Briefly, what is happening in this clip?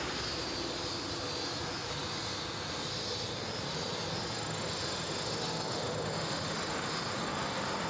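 Insects chirping steadily in high trills.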